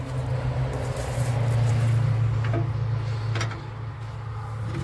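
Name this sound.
engine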